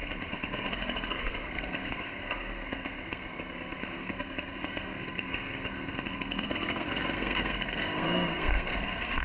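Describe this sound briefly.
Off-road motorcycle engine running at low revs, picking up and falling back with throttle blips during a slow descent over rocks. Sharp knocks and clatter.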